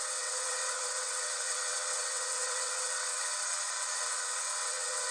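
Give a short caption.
Vacuum cleaner running continuously: a steady motor whine over a loud hiss of rushing air, with no change in speed or pitch.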